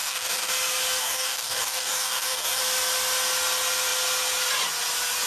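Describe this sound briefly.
Spiral-cut rotary tool running steadily at high speed, its bit routing a circle through drywall: a constant high motor whine over the gritty grinding of the cut.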